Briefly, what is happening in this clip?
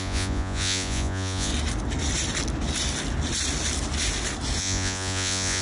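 Outdoor woodland ambience: a steady rustling hiss with a low rumble underneath and many brief crackles.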